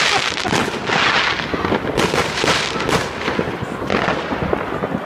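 Fireworks going off: a string of sharp bangs, several in quick succession, with stretches of hissing between them.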